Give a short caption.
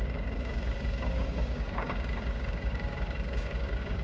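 Diesel engines running steadily.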